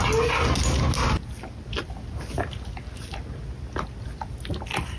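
A chocolate Labrador gnawing on a chew: faint, irregular crunches and clicks of teeth. In the first second or so, before the chewing, there is a louder moment with one short vocal sound.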